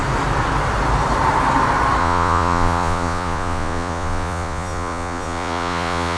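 Steady rushing noise of a steam tank engine taking water from a water column, with a low rumble underneath; it swells about one and a half seconds in, then eases.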